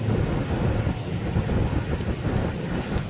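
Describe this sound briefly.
Steady low road and wind noise inside a moving car's cabin, its tyres running on wet pavement.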